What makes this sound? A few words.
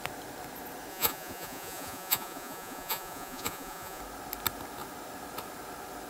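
clicks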